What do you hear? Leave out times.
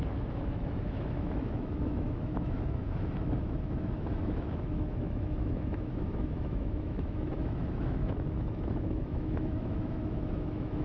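Wind rushing over the microphone and knobby mountain-bike tyres humming on asphalt on a fast downhill.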